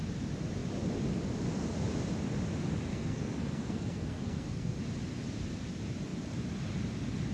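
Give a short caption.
Wind buffeting the microphone outdoors: a steady low rumble that swells and eases a little, with no distinct sounds on top.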